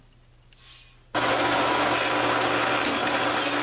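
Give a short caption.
A few knocks and clatter.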